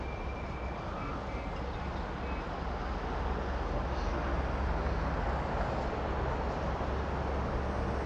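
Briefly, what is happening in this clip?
Steady road-traffic din of passing cars and trucks.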